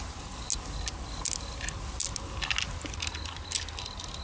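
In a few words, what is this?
pearls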